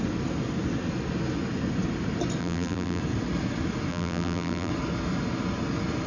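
Steady low rumbling background noise, like a fan or burner running, with a single light click about two and a half seconds in. It cuts out for a moment near the end.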